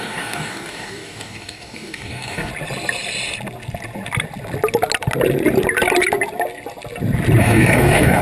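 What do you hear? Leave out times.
Underwater scuba breathing.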